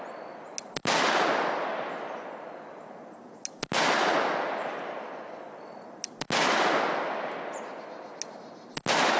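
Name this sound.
pistol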